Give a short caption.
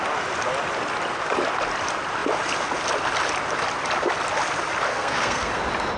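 Steady rush of a shallow river running over stones, with a few short splashes from a hooked Atlantic salmon thrashing at the surface.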